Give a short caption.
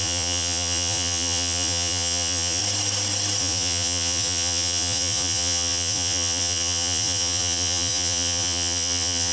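Metal lathe turning a cast metal blank: a steady motor hum with the hissing noise of the tool cutting.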